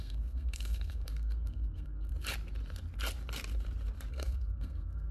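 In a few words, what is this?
booster pack wrapper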